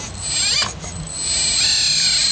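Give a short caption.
Hydraulic RC excavator's pump and valves whining, cutting in and out repeatedly and sliding in pitch as the boom, arm and bucket move.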